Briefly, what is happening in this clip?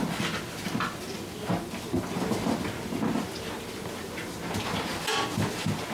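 A litter of young puppies playing and wrestling.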